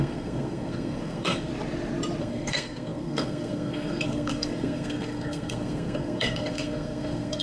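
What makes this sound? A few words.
spoon and bowl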